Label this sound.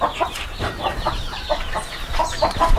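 chicken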